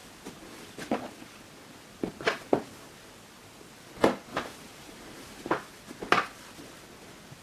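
Green cloud slime, made with instant snow, being squeezed, stretched and pressed by hand, giving short pops and clicks in small clusters, the loudest about three and a half seconds in.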